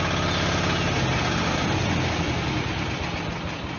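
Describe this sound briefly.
The engine of a 4LZ-1.0 mini crawler combine harvester idles steadily.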